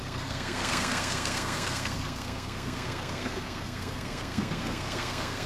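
Honda 30 hp four-stroke outboard motor running steadily, with water rushing along the boat's hull, the rush swelling for about a second near the start. A single light knock a little past the middle.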